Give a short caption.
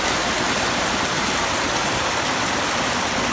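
Small garden waterfall splashing steadily down a rocky cascade.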